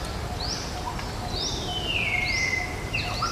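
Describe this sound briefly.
Birdsong outdoors.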